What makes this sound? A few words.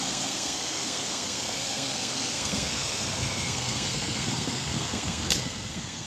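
bus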